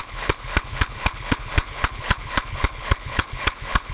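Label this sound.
pistol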